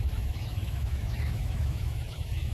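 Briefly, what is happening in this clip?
Wind rumbling on the microphone, with many short bird chirps scattered over it.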